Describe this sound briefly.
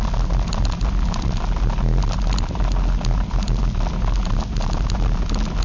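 Steady wind buffeting and low rumble on a moving camera's microphone while riding along a dirt fire trail.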